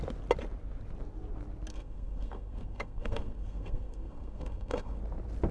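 Hand trowel scooping and tipping soil into a planting hole, a scattered run of short scrapes and soft knocks, over a low steady rumble.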